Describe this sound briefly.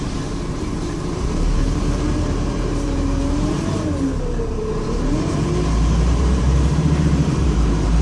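Scania N230UD double-decker bus heard from the upper deck while driving, its five-cylinder diesel engine and drivetrain giving a steady rumble.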